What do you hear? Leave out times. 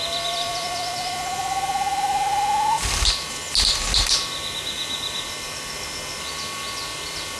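Displaying male Siberian spruce grouse.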